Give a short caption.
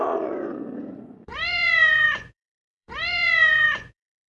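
A cat meowing over and over. First come four loud, rough cries that fall in pitch.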